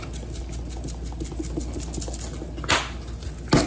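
Grated Parmesan being shaken out of a shaker can, a faint light patter, then three sharp taps on the can near the end to loosen cheese that keeps sticking inside.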